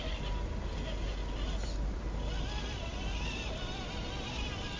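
Small electric motor and gearbox of a radio-controlled Tamiya Toyota Tundra whining as the truck drives off with its car-transport trailer, the whine thinning out about two seconds in.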